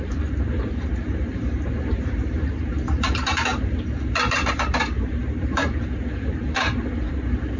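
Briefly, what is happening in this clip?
Scattered light metallic clicks and taps from a metal offset spatula knocking against a springform pan and a plastic water jug as it spreads cream.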